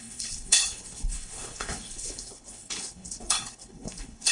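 A spoon stirring a hot stuffing-topped chicken casserole in a ceramic baking dish, scraping through the crumbs and knocking against the dish. Several sharper scrapes stand out: about a second in, and twice near the end.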